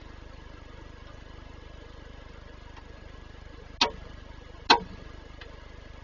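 Two sharp taps about a second apart, followed by two faint ticks, over a steady low hum.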